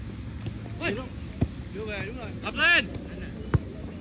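Soccer players shouting short calls across the field, with two sharp thuds of the ball being kicked, one about one and a half seconds in and a louder one near the end.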